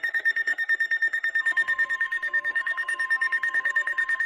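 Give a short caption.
An Eton NOAA weather radio sounds its alert alarm, a rapid, evenly pulsing high-pitched beep: the sign that it has decoded an incoming warning.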